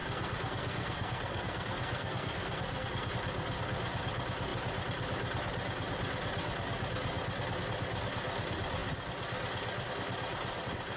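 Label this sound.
boat engine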